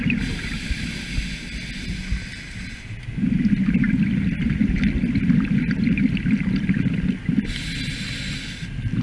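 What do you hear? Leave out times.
Scuba diver breathing through a regulator underwater.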